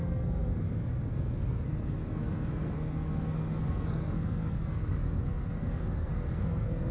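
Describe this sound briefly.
Kawasaki Z650 parallel-twin engine running at a steady speed on the move, holding an even engine note, with wind noise over the microphone.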